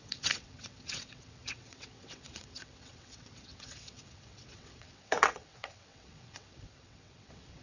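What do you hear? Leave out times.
Purple glitter slime being pulled out of a clear plastic jar and stretched onto more slime, with sticky clicks, crackles and wet squelching.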